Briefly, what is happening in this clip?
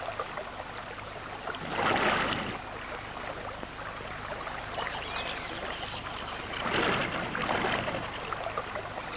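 Shallow, rocky river running over stones: a steady rush of water that swells louder several times.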